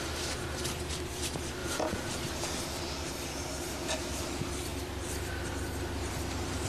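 Soft close-up scratching and rubbing sounds from hands working near the microphone, with scattered light clicks and a slightly louder rustle a little over one and a half seconds in, over a faint steady low hum.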